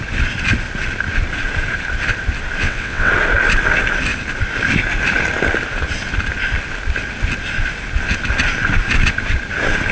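Fat bike rolling along a packed-snow trail: a steady high hum of riding noise with frequent knocks and rattles as the bike goes over bumps, and wind rumbling on the microphone.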